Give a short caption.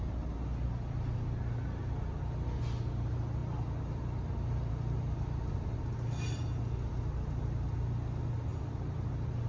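Steady low machinery drone, an even hum with no change in pitch.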